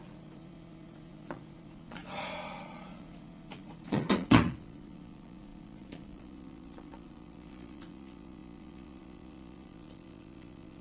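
Steady electrical hum from running bench equipment, with a brief hiss about two seconds in, a loud clatter of sharp knocks around four seconds in, and a few light clicks of tools and parts being handled.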